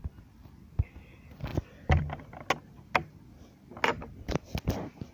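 Handling noise from a phone being moved around while it records: irregular clicks, taps and knocks, with a stronger dull thump about one and a half seconds in and faint rustling between.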